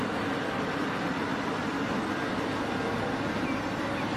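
Large hydraulic mining excavator (Cat 6015B) running steadily, a continuous engine rumble and machinery noise, while it dumps a bucket of sand into an articulated dump truck.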